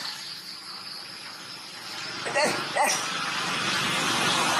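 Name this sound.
animal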